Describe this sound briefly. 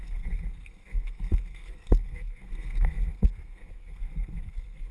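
Mountain bike descending a rough dirt trail: a heavy, uneven rumble of tyres and wind buffeting the on-board camera microphone, with frequent sharp knocks and rattles as the bike hits roots and rocks.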